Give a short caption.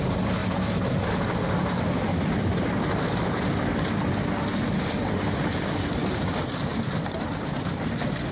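Truck-mounted vacuum loader running with a steady rushing noise, its wide suction hose drawing plastic bottles in with scattered clattering of plastic.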